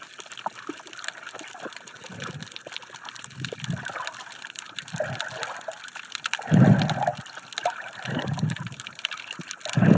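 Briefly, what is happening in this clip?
Water heard through an underwater camera while snorkeling over a reef: a steady hiss crackling with many tiny clicks.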